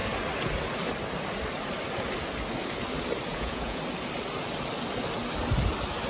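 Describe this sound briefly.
Steady rushing, water-like noise, with a few short dull low thumps along the way.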